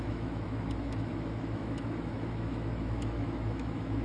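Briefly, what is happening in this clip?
Fluid transfer pump running with a steady hum, pumping automatic transmission fluid from the bottle through a clear tube into the transmission's dipstick tube.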